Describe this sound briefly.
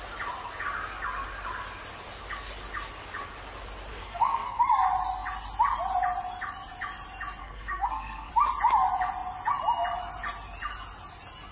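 Birds calling: clusters of four or five short falling whistles, with quick ticking notes and a steady high hum behind them.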